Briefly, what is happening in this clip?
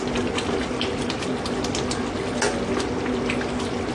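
Thick chicken curry gravy simmering and bubbling in a steel kadhai while a steel ladle stirs through it, with occasional light clicks of the ladle against the pan.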